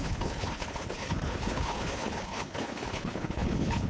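Snowboard sliding and scraping over packed snow: a steady rough hiss full of crackling chatter.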